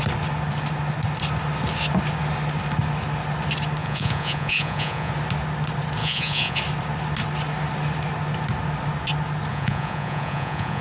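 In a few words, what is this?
plastic bricks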